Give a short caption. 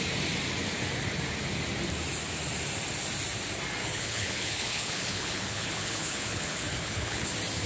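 Heavy rain pouring steadily onto a wet street, with motorbikes and auto-rickshaws running past.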